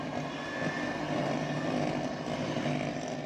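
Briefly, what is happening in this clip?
Electric hand mixer running steadily, its twin wire beaters whisking oil and powdered sugar into a cream in a bowl.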